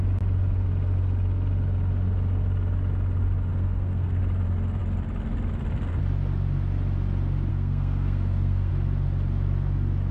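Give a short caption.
Honda four-stroke outboard motor running steadily as an aluminium dinghy motors along, with a low engine hum over water and wind noise.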